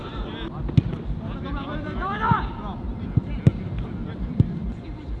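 Footballs being kicked hard on a grass training pitch: five sharp thuds spread over a few seconds, about a second apart. A player's shout comes about halfway through.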